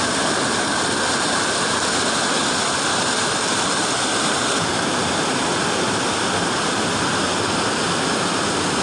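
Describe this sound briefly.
Rocky mountain stream rushing down in small cascades into a pool.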